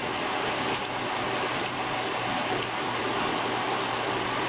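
Machine spindle running steadily, spinning a rubberized abrasive stick that engine-turns (jewels) the metal dashboard, with a steady hum.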